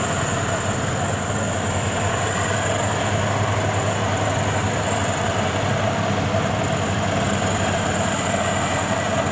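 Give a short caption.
FMWorld WD102 Pro rice combine harvester running under load while cutting standing rice: a steady engine and threshing drone with a thin high whine on top.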